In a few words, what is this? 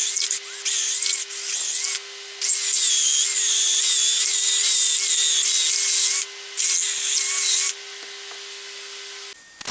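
drill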